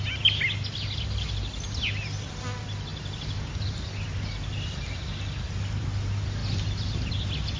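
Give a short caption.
Outdoor creek ambience: a low steady hum.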